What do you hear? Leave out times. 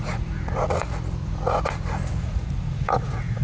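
Kitchen knife chopping peeled potatoes into large pieces on a wooden cutting board.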